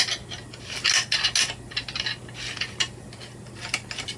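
Small clicks and clinks of 3D-printed plastic parts and metal hardware being handled while the winch spool's lock nut is fitted: a few sharp clicks in the first two seconds, then fainter ticks.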